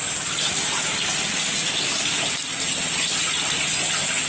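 Water rushing steadily down a small stream or ditch.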